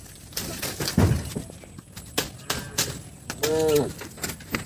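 A long bamboo stick knocking and rustling through the branches and leaves of a kadam tree: irregular sharp knocks, the loudest about a second in and around three seconds in. A short call that rises and falls in pitch comes a little before the end.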